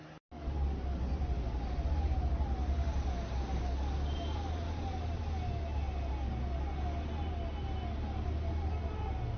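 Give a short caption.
Rushing floodwater, a loud low rumble.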